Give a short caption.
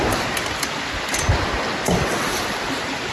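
Two sharp knocks.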